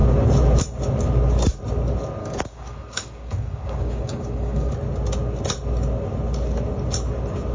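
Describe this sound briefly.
A fish being scaled and trimmed with a blade.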